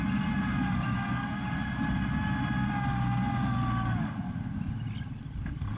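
Small farm tractor's engine running steadily in a muddy rice paddy, with a high whine over it that sags slightly in pitch and stops about four seconds in, leaving the engine's low running.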